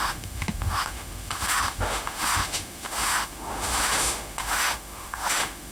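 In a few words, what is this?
pet brush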